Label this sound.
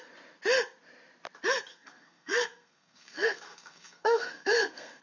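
gasping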